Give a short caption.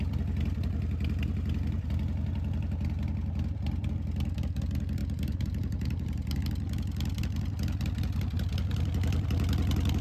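S&S V-twin engine of a 2002 American Ironhorse Slammer idling steadily through its Martin Brothers exhaust.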